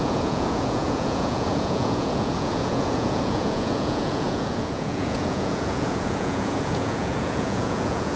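Small mountain-stream waterfall pouring into a pool: a steady rush of falling water.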